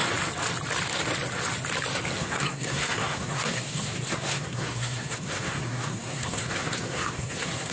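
Dusty, crumbly concrete chunks crushed in the hands over a basin of water, a steady run of gritty crunching with crumbs and sand splashing and trickling into the water. The sharpest crunches come just after the start.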